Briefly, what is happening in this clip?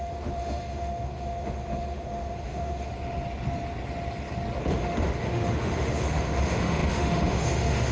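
Diesel railcar on a non-electrified line approaching along the track, its low engine and wheel rumble growing steadily louder.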